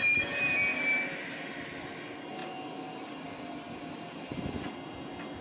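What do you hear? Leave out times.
Izu-Hakone Railway Sunzu Line electric train.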